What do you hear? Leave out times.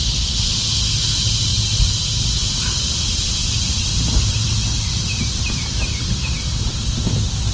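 Steady high-pitched insect chorus with a low, uneven rumble underneath.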